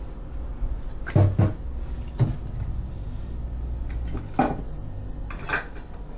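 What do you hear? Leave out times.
A metal spoon clinking and scraping against a stone-coated frying pan while a thick sauce is stirred, in scattered, irregular knocks over a low steady hum.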